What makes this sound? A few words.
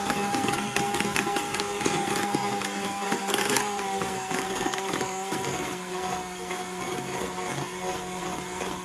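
blender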